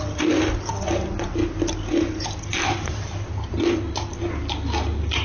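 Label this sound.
food crunching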